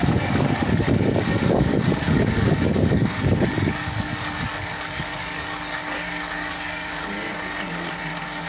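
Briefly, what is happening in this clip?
Drum-type kitchen lift (dumbwaiter) hoist machine running.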